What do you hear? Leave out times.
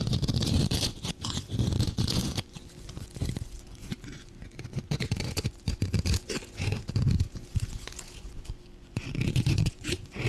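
A knife cutting cubes from a scored bar of crunchy dry soap.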